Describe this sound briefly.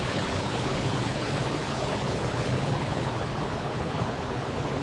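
Small waterfall pouring down a rock face into a pool: a steady, loud rush of falling water.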